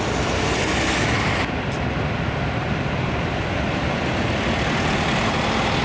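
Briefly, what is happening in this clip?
Wright R-3350 radial piston engines of a Lockheed L-1049 Super Constellation running on the ground during engine start-up, a loud deep rumble with exhaust smoke from the newly started engines.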